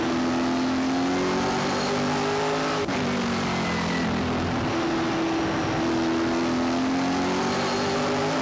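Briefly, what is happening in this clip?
Late model race car's V8 engine at race pace, heard from the cockpit: it holds high revs down each straight.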